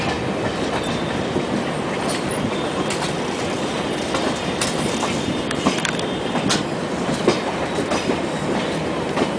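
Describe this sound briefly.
Dehradun Shatabdi Express (12017) passenger coach running along the track, its wheels clattering over rail joints with irregular sharp clicks over a steady rumble.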